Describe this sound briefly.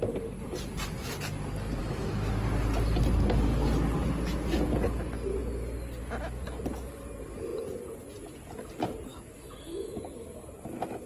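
Hands fitting a motorcycle single seat.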